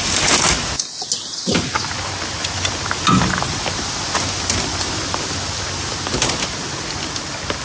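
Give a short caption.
Handling of jointed tent poles and tent fabric: scattered metallic clinks, clicks and knocks as pole sections are pulled out and knock together, with rustling of the fabric between them.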